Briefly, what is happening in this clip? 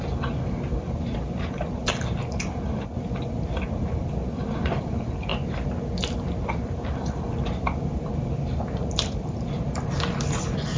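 Close-miked eating of breaded fried catfish.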